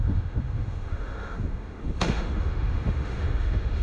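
Wind buffeting the microphone, a steady low rumble, with one sharp knock about two seconds in.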